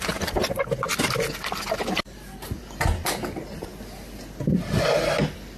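Hands squeezing a halved lemon into a bowl: a quick run of small squelches and clicks for about two seconds, then a sudden break followed by a few soft knocks and rubs as the bowl of juice is handled.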